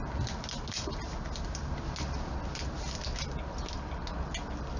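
Plastic snack package being handled: irregular sharp crinkles and clicks, the loudest about a second in.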